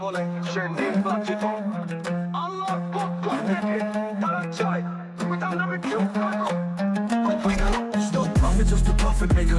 Speech > Solo speech
A Bengali political commentary audio titled "সুদের সিংহাসনে কে", raising questions about the power structure behind interest-based financial systems. #0:12 starts the main dialogue. Ideal for awareness campaigns, political education, or sound sampling in multimedia projects.